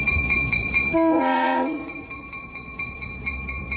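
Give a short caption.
Conway Scenic Railroad diesel locomotive 1751 running and moving slowly, its engine a steady low drone.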